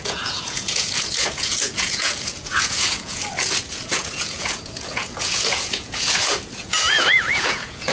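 Gift-wrap paper crinkling and tearing as a present is unwrapped by hand, in irregular rustling bursts, with the box inside being handled.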